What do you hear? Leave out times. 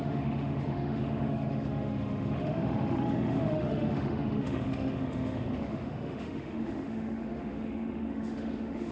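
Mercedes-Benz Citaro facelift city bus idling at a stop: a steady engine hum.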